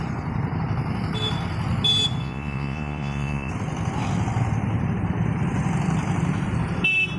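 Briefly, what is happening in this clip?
Street traffic of motorcycles, scooters and auto-rickshaws running as they cross a rail level crossing, a steady engine din with short horn toots several times.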